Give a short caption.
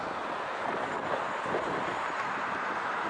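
Steady urban traffic noise: a constant wash of vehicle sound with no distinct events.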